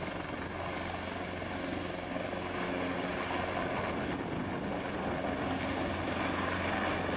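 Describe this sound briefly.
Eurocopter EC725 Caracal twin-turbine helicopter: continuous rotor and turbine sound heard from several clips joined together, the sound changing abruptly at each cut. A steady high whine runs through the first section.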